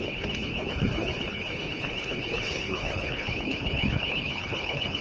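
A motorboat's alarm sounding: a rapid, high-pitched pulsing beep that keeps on steadily, over outdoor street noise, with a low thump about four seconds in.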